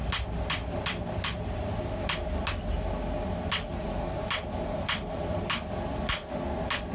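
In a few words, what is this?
hammer on anvil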